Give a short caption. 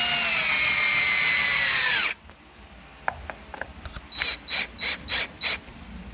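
Power drill driving a screw through a metal strike plate into a wooden door jamb.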